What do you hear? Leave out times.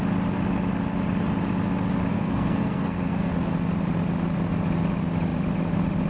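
Paramotor engine running steadily in flight.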